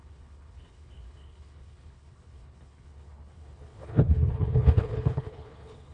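An 18650 lithium-ion laptop cell rupturing in thermal runaway inside a sealed fabric burn bag: a sudden pop about three and a half seconds in, then about a second and a half of loud gas venting that dies away.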